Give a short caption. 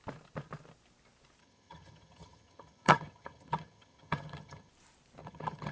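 Hands patting and rubbing seasoning into a raw steak on a wooden cutting board: soft, irregular pats and squelching rubs in short clusters.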